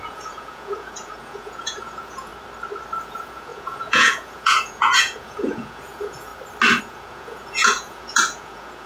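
Metal fork and spoon clinking and scraping against a ceramic plate while fried fish is picked apart: about six sharp clicks, bunched in the second half.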